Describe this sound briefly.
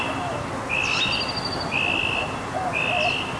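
Northern mockingbird singing: quick runs of short, repeated chirps, each phrase repeated several times before the bird switches to a new one.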